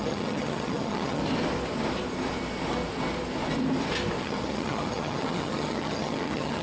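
Mobile crane's engine running steadily during a recovery lift, with a burst of metallic rattling about six and a half seconds in.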